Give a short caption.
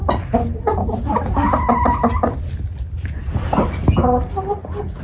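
Hens clucking.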